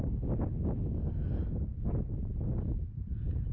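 Strong wind buffeting the microphone: a heavy, fluttering low rumble that hardly lets up.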